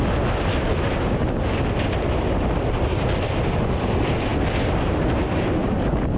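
Wind rushing over the microphone on a moving passenger train, mixed with the train's running noise: a loud, steady rush with no clear beat.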